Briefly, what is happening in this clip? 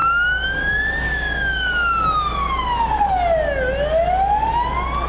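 Emergency vehicle siren in a slow wail.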